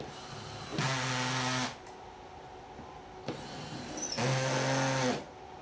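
Cordless drill-driver running twice, about a second each time, driving screws that fasten the seat mechanism plate to the underside of an office chair seat.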